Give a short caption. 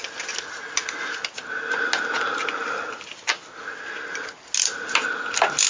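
Gloved hands handling the truck transmission's wiring and connectors: scattered rustles and small clicks as cables are hooked up.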